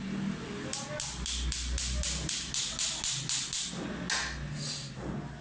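Small steel hammer striking a rusted metal tap wrench to free it: a quick run of about a dozen sharp metallic knocks, about four a second, then one last blow.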